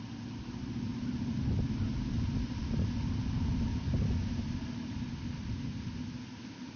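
Wind buffeting an outdoor nest-camera microphone: a loud, uneven low rumble that swells and dips, with a faint steady hum underneath.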